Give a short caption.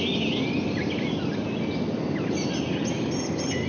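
Several songbirds singing at once, with many short overlapping chirps and trills throughout, over steady low background noise.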